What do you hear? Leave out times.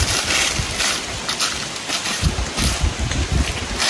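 Footsteps through dry fallen leaves: an irregular series of rustling steps.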